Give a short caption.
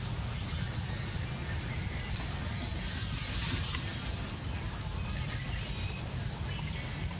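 Steady high-pitched insect chorus.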